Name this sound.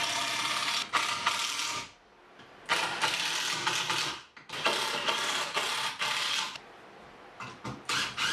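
impact driver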